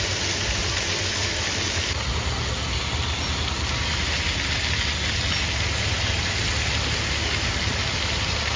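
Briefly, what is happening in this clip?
Outdoor ambient noise picked up by a phone.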